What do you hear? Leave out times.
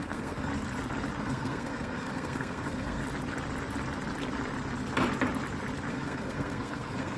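Stew of meat and spinach roots simmering in an enamelled cast-iron pan: a steady bubbling.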